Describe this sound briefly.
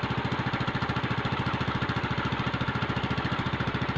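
Small boat engine running steadily at low throttle, an even, unchanging drone.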